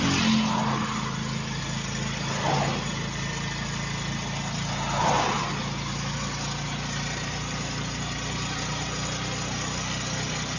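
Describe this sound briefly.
Motorcycle engine running steadily at road speed, with wind and road noise.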